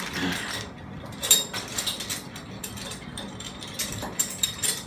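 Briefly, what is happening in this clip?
Metal clamp parts, bolts and nuts clinking and clicking irregularly as a steel clamp is fitted by hand onto a metal support bar.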